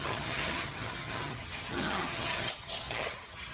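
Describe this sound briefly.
Rustling and crumpling of thin taffeta hammock fabric and mesh bug net being handled and spread out on a table, with a few sharp clicks.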